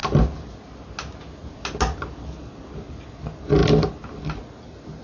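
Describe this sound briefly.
Scattered clicks and knocks of small parts being handled and fitted by hand while a three-wheeler brake master cylinder is assembled.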